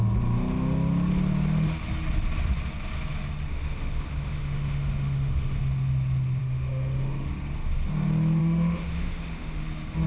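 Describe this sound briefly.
Lotus Elise S four-cylinder engine with a sport exhaust, pulling hard several times with the revs climbing and dropping back at each gear change, with stretches of steady cruising in between. Heavy wind and road rumble on the side-mounted camera's microphone.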